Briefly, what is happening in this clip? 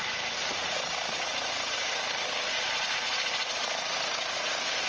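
Air ambulance helicopter running on the ground: a steady loud rotor and turbine noise with a high whine.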